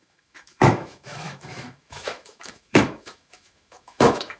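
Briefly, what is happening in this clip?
Partly filled plastic bottles knocking down onto a wooden tabletop and a hardcover book as they are stacked.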